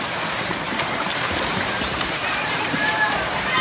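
Swim-race splashing with a steady wash of spectator voices, and a faint shout near the end.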